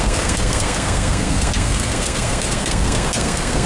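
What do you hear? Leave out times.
Steady rain falling through a thunderstorm, with low rolls of thunder rising and fading.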